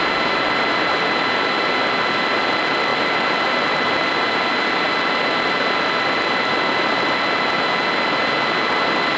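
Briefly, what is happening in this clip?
Rotax 912UL four-cylinder engine and propeller of a Kolb Mark III ultralight droning steadily in cruise flight, mixed with rushing wind noise.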